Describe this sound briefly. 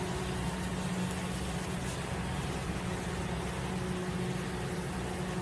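Forage harvester running steadily while chopping maize and blowing the silage into a truck trailer alongside: a constant engine and machinery drone.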